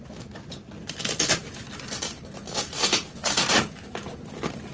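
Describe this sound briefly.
Fabric bottom cover of an Urban Worm Bag v2 being handled and fitted onto the bag: the fabric rustles, with irregular sharp clicks and snaps from its plastic buckles and tabs, a few of them louder than the rest.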